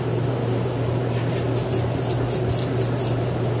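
Worn Titan 12-turn 550 brushed motor turned by hand, its shaft grating with faint, gritty scratching from sand caught inside it. The scratches come about three or four a second, starting about one and a half seconds in, over a steady low hum.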